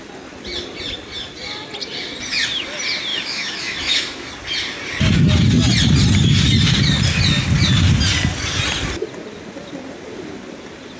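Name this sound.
birds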